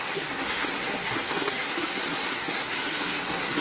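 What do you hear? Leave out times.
Steady rushing outdoor background noise, like running water or wind in trees, with a few soft low bumps scattered through it.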